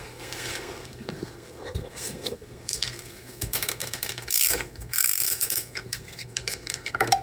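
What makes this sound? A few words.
coffee beans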